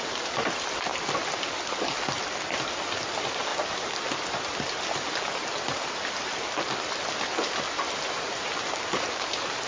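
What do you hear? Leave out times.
Gentle, steady rain: an even hiss with many separate drops tapping sharply, scattered irregularly through it.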